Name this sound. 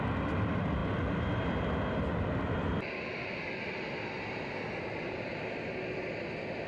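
jet engine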